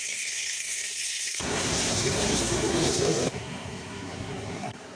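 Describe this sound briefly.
Passenger train running on its rails.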